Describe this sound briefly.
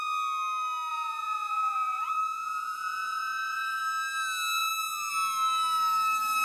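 Fire truck sirens: one holds a steady high pitch while another repeatedly falls and climbs back up.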